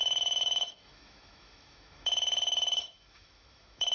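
A telephone ringing: two rings of under a second each, about two seconds apart, with a third starting right at the end.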